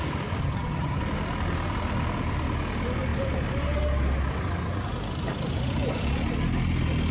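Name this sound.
vehicle engine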